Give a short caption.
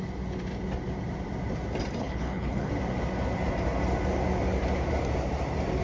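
Diesel locomotive approaching and passing at close range.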